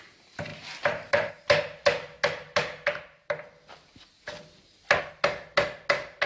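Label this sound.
hammer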